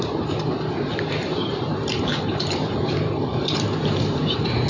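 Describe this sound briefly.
Biscuits being picked up and bitten: a few short, sharp crunches and clicks scattered over a steady low background hum.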